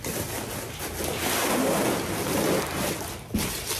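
Cardboard and bubble wrap rustling and scraping as a large wrapped panel is slid up out of its cardboard box, with one sharp knock about three and a half seconds in.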